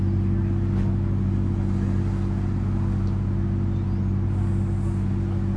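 Steady low hum of a ship's engine, a constant drone on a few even low pitches with a faint hiss above it.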